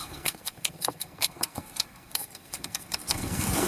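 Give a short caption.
Handling noise from a hand-held camera held close to the microphone: a run of light clicks and rubbing.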